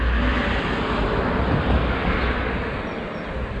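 Steady outdoor ambient noise: an even rushing hiss with a low rumble that comes and goes, fading slightly towards the end.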